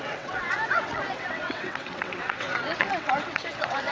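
Hoofbeats of a horse cantering on the soft dirt footing of an arena, a run of short thuds clearest in the second half, under the chatter of spectators' voices.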